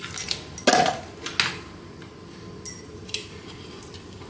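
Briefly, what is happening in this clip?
A few light clicks and clinks of kitchen utensils and a container being handled.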